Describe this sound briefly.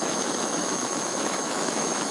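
Creality Falcon 2 40-watt laser engraver running a cut: a steady hiss from its air assist and head fan, with a faint high whine and a couple of faint ticks.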